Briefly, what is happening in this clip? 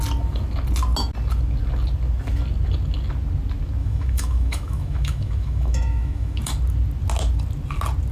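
Close-up chewing of soya mince fried rice and broccoli, with many small wet mouth clicks.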